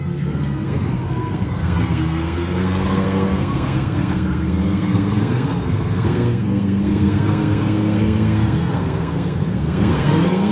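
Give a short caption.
Several demolition derby cars' engines revving hard at once, their pitches rising and falling as they accelerate, back up and ram each other, with now and then a brief bang from the cars hitting.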